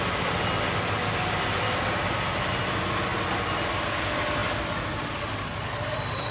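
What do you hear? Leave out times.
Sheet-piling rig's vibratory hammer driving a steel sheet pile: a loud, steady machine drone with a high whine.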